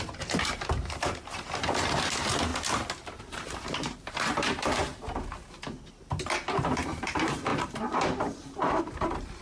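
Plastic cat flap rattling and clacking in irregular bursts of knocks and clicks as a cat pushes at it.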